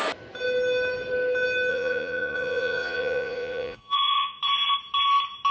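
Fire alarm voice-evacuation speakers sounding evacuation tones. First comes a steady chord-like tone for about three seconds. Then, about three and a half seconds in, a pulsing tone beeps on and off about twice a second.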